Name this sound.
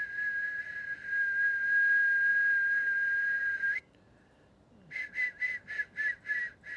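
whistle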